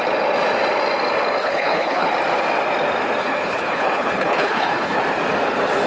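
Scale RC model Mercedes-Benz truck driving slowly, with a steady, unbroken engine-like running sound over the hum of a busy exhibition hall.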